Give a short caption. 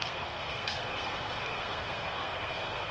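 Steady outdoor background noise: an even hiss with a faint, constant high buzz.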